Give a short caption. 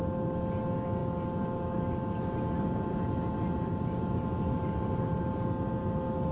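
Cabin noise of a Cessna Citation Sovereign climbing out, its rear-mounted Pratt & Whitney Canada PW306C turbofans giving a steady whine of several high tones over a dense, even drone of engine and airflow.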